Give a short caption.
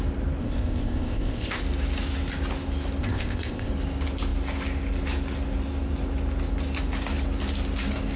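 Irregular scraping and crunching noises from hands working at something on a table, over a steady low hum.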